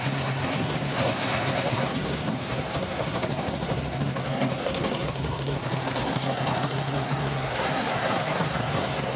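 Hot rod engine running at low speed with a fast, even pulse as a black 1930s Ford coupe hot rod drives slowly past. About seven and a half seconds in, the sound shifts as a C3 Corvette follows it.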